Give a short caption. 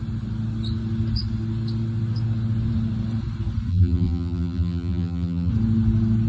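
An engine idling with a steady low hum, joined by a few faint clicks.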